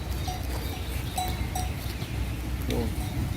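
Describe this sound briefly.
Bells on a grazing flock of sheep and goats clinking now and then, each a short ring on one pitch.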